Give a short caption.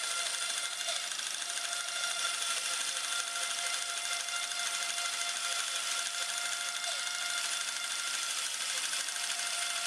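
Electric-motor horizontal band sawmill cutting through a fresh linden log: a steady whine from the running blade over a dense hiss of the cut and flying sawdust.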